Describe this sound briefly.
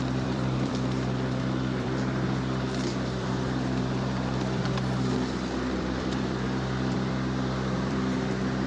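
Cordless electric push lawn mower running steadily while cutting dry grass: a constant motor and blade hum with a grassy hiss over it.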